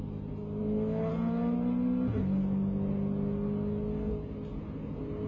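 Car engine accelerating, heard from inside the cabin: its note climbs, drops sharply with a gear change a little over two seconds in, then climbs again.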